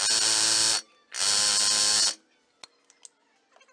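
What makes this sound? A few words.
air hammer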